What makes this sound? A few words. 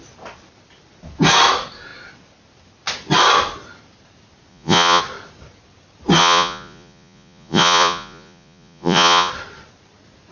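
breathing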